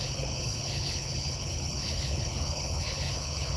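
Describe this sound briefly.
Steady low industrial rumble from a metal-casting plant (foundry), carried across the neighbourhood at night. Crickets chirp in a regular rhythm over it.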